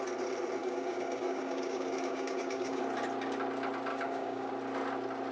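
Drill press running with a large gear-oiled twist bit cutting into a metal bracket under light feed pressure: a steady motor hum with the cutting noise over it, and irregular scraping ticks from the cut joining in about halfway through.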